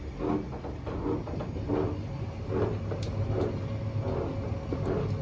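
Rubber mixing mill running, its steel rollers working a batch of black rubber compound: a steady low hum with a rhythmic churning pulse about every three-quarters of a second.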